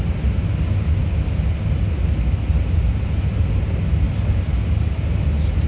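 Steady low rumble of a stopped diesel push-pull commuter train, heard from inside a C3 bilevel coach: the idling locomotive and the coach's ventilation, with no movement noise.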